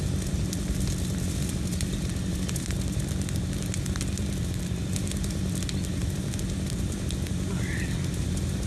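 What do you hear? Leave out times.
Brush burn pile of green interior live oak branches burning, crackling with many scattered sharp pops over a steady low rumble.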